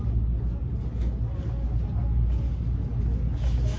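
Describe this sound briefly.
Indoor retail-store ambience: a steady low hum with indistinct voices in the background.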